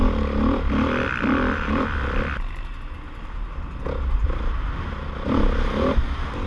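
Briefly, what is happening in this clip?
Dirt bike engine revving up and dropping off again and again as the rider accelerates and shifts, heard from the rider's helmet with wind buffeting the microphone.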